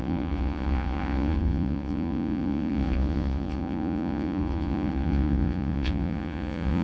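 Toyota MR2 race car's engine heard from inside the cockpit, pulling hard at high revs, its pitch climbing slightly near the end as the car accelerates down the straight.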